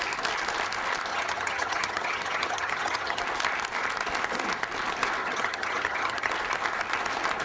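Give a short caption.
Applause from a roomful of about twenty seated people, steady dense clapping that keeps going.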